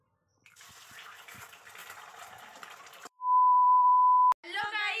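A steady hiss for about two and a half seconds, then a loud, steady, single-pitch test-tone beep lasting about a second, the bars-and-tone beep that goes with a TV colour-bar test card. The beep cuts off suddenly.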